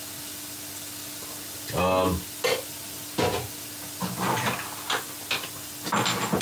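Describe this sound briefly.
Scattered light clicks and knocks of kitchen items being handled, with a few short murmurs of a man's voice and a faint steady hum underneath.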